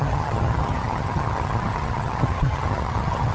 Lyndhurst, UK - 027 Rain on car roof, siren
Elcombes Cl, Lyndhurst, UK, 27 January 2017